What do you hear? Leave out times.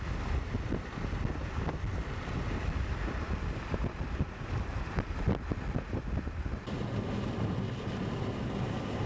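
Steady road noise inside a moving car: a low hum of engine and tyres on wet pavement.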